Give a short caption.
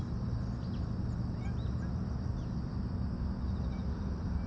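Outdoor ambience: a steady low rumble under a constant high-pitched insect buzz, with short bird chirps scattered throughout.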